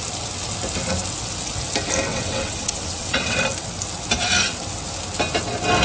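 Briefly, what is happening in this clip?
Patties shallow-frying in oil on a cast iron griddle, sizzling steadily.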